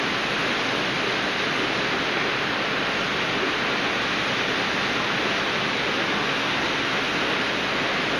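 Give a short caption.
Steady rushing water from aquarium filtration.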